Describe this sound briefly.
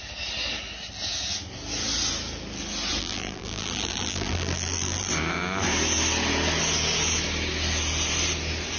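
Cloth rustling and hands handling a plastic jar as woodpecker nestlings are lifted out, with short soft hissy rustles.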